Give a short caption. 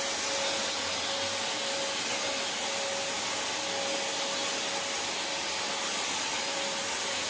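Prolux X8 Elite backpack vacuum cleaner running steadily, a constant motor tone over a hiss of air.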